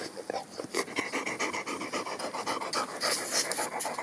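A dog panting in quick, even breaths that start about a second in.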